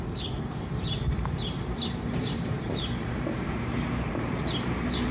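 Backyard hens calling: a run of short, high, falling chirps roughly every half second, with a few low notes midway, over a steady low rumble.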